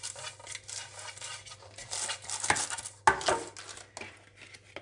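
Hands handling a metal springform pan lined with parchment paper: scratchy paper rustles and small metal clicks, with a sharp knock a little over three seconds in.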